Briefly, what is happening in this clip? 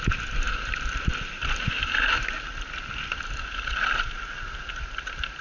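Mountain bike rolling fast down a rough grass and dirt track, with wind buffeting the microphone, a steady high buzz, and a handful of sharp knocks as the bike hits bumps.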